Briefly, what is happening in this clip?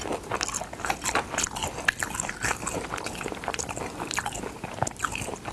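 Close-miked mouth sounds of a person biting and chewing raw spoon worm (gaebul).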